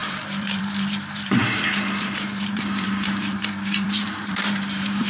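Scattered light clicks and taps as a gloved hand handles a long closet bolt at the base of a toilet, over a steady low hum.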